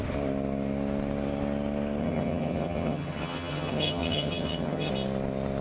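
Benelli motorcycle engine pulling on the move, its pitch climbing slowly and dipping briefly twice, near the start and about three seconds in. A horn beeps several short times about four to five seconds in.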